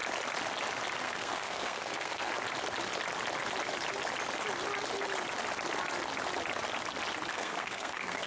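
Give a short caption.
Audience applauding steadily, with a few voices heard briefly over the clapping.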